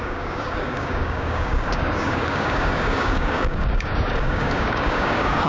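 A congregation reciting salawat together, many voices merging into a loud, even murmur. Near the end, a man's voice slides up into a long held chanted note.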